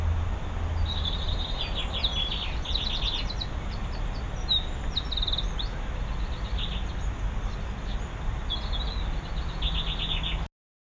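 Small songbirds singing in short snatches of quick high trills and chirps over the steady low hiss of a trail camera's microphone; the sound cuts out near the end.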